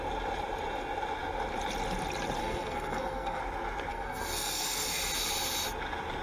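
Scuba diver's regulator breathing heard underwater: a steady low rumble, with a breath hissing through the regulator from about four to five and a half seconds in.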